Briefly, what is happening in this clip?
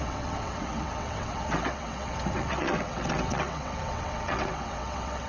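Caterpillar backhoe loader's diesel engine running steadily under load while the backhoe digs, with irregular clanks and knocks of the bucket striking rock and soil.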